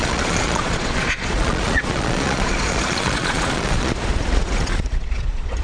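Water splashing and washing against the wooden hull of a ngalawa outrigger canoe as its crew paddle. Wind buffets the microphone throughout, more heavily in the last second or so.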